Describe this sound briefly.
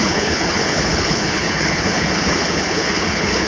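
Typhoon Mangkhut's storm-force wind rushing steadily between high-rise tower blocks, funnelled by the gap between the buildings, with heavy driving rain. A loud, unbroken roar that does not let up.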